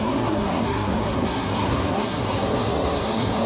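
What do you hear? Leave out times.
Alstom metro train heard from inside the passenger car as it pulls away.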